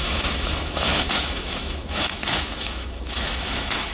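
A hand sickle slashing through tall weeds and brush: four sharp swishing cuts, two of them close together, with rustling of the vegetation in between.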